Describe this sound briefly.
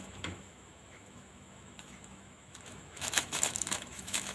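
Thin red paper wrapper of a sticker packet being torn open and crumpled by hand. A couple of short crinkles come first.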